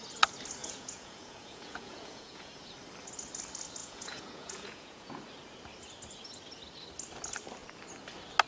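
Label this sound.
bird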